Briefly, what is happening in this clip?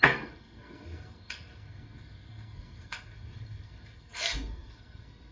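A cordless drill being handled.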